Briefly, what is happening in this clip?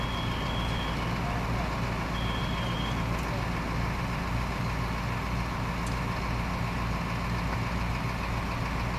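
Fire truck engine running steadily at a constant speed, a low drone.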